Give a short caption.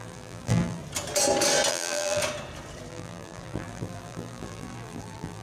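Aluminium pot lid knocking and clattering as it is handled and lifted off.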